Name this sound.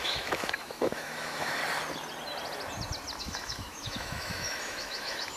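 songbird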